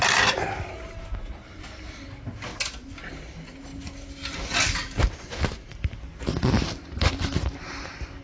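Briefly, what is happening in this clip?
Clicks, knocks and rattles of a fluorescent light fitting's metal gear tray and housing being handled overhead.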